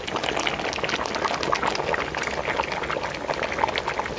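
Beef nalli salan, marrow bones and meat in a thin stock gravy, bubbling steadily in a metal pot: a dense, even crackle of small popping bubbles.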